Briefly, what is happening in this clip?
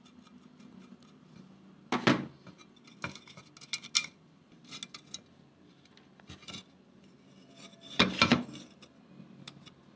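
Small scrapes and clicks of hands handling a rusty sheet-metal exhaust fan blade assembly and working at its small bolts and nuts.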